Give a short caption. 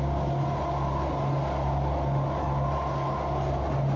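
Diesel multiple unit running at line speed, heard from the gangway between coaches: a steady drone of the underfloor diesel engines and wheels on the rails.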